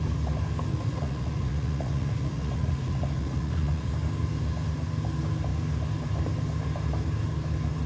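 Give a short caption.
A steady machine hum, like a fan or motor, with many small crackles of the meat sauce sizzling and bubbling in the pan.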